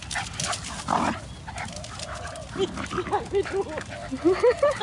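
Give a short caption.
Small dogs yipping and grunting as they play-chase.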